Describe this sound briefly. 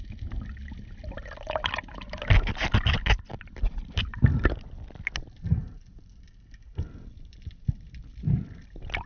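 Water rushing and gurgling over an underwater camera on a speargun, in irregular bursts with a few sharp knocks.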